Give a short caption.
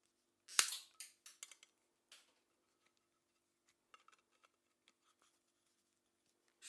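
Side-cutting pliers snipping the protruding shanks off small rivets push-fitted through a brass panel.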